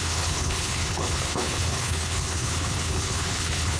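Sliced red onions sizzling in hot oil in a frying pan while being stirred with a wooden spatula, with two light knocks a little over a second in.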